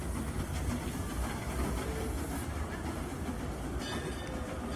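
Passenger cars of a steam train rolling past on the track, a steady rumble of wheels on rail.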